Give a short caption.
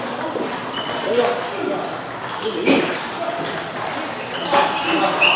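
Table tennis ball rallies: sharp, hollow pings of the celluloid ball struck by paddles and bouncing on the table, coming in runs with short gaps, over background chatter that echoes in a large hall.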